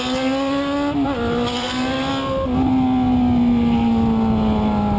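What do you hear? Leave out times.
Motorcycle engine, heard from a handlebar-mounted camera while riding in traffic, with steady wind rush. The revs rise and fall with the throttle, and the pitch drops sharply and climbs again at several quick gear changes.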